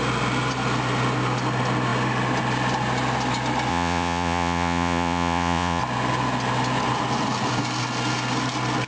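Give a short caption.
New Holland compact tractor engine running steadily, driving a red rear-mounted snowblower.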